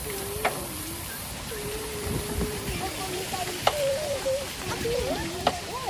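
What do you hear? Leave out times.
A person humming a slow wandering tune in long drawn-out notes with short pauses between them, over the low rumble and occasional clicks of a bicycle rolling over paving.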